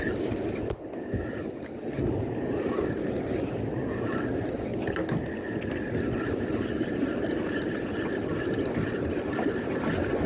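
Steady rushing noise of wind and water around a small boat at sea, with a faint steady high tone and two sharp clicks, one about half a second in and one about four and a half seconds in.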